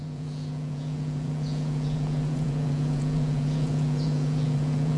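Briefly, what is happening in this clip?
Loud steady electrical mains hum, a buzz built on the odd harmonics of the 50 Hz supply, coming through the microphone and sound system.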